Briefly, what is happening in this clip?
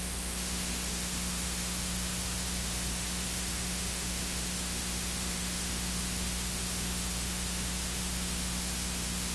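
Steady, loud static hiss with a low steady hum underneath: an empty audio track carrying only noise, no recorded sound.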